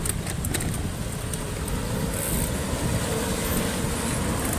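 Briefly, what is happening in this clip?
Motorcycle riding through city traffic: steady wind rumble on the microphone mixed with engine and road noise.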